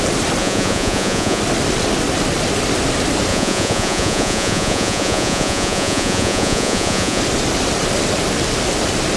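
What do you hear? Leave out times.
Rain falling steadily, an even hiss of many drops.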